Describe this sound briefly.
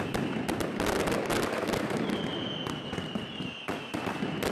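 Nighttime mascletà fireworks: a dense, continuous barrage of crackling and banging firecrackers and aerial shells.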